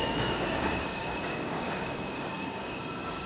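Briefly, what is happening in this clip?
An R160 New York City subway train with Siemens propulsion arrives at an underground platform.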